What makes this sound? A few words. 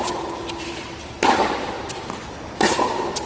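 tennis racquet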